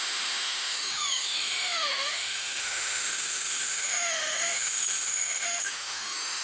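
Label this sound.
drill press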